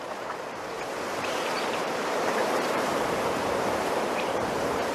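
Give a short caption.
Wind rustling through bamboo leaves.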